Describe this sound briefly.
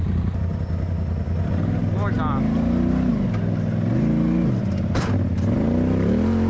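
Side-by-side UTV engines running, with repeated short revs that rise and fall in pitch, the throttle blips of crawling over rock ledges.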